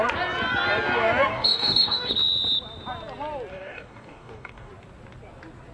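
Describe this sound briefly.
Several spectators shouting and cheering over one another during a football run play.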